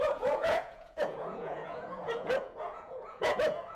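Dogs barking, short sharp barks in quick succession, with a longer drawn-out call between about one and two seconds in.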